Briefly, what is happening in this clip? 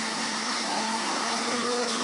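Creality K1 3D printer's cooling fans running up to full speed during its self-check: a steady rushing whoosh with a hum under it, getting louder. Both the part-cooling blower fan and the other fan are going full speed.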